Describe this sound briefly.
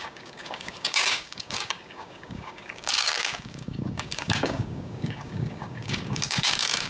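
Clear packing tape being pulled off its roll and crumpled by a monkey.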